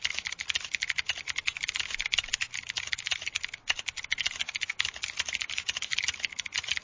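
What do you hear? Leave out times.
Steady fast typing on a Drevo Calibur 71 mechanical keyboard with Outemu Blue switches: a dense run of loud, clicky keystrokes, broken by a few brief pauses.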